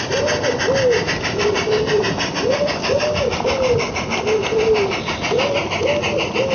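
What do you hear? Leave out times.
16mm-scale live steam model locomotive hauling a train along garden railway track, with a fast, even beat of exhaust and wheels on rail.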